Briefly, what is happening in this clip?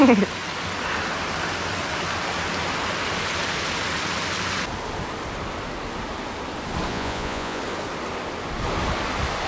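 Steady rush of a small creek running over rocks and little cascades.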